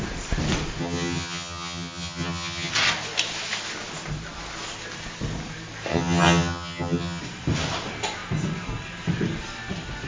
Schalterdurchgang in die Seilbahn nach der Lauchernalp
Schalterdurchgang in die Seilbahn, nur noch Wenige fahren auf die Alp, die Wintergäste sind verschwunden, im Sommer ist Ruhe und Gemuhe. Wanderer und ein Kletterer sind unterwegs